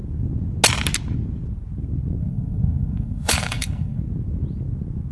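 Two shots from an Umarex Glock 17 Gen5 .43-calibre CO2 paintball pistol, about two and a half seconds apart. Each is a sharp crack trailed within a fraction of a second by a couple of smaller clicks. Beneath them is a low rumble of wind on the microphone.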